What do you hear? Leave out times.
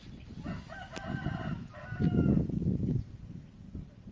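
A rooster crowing.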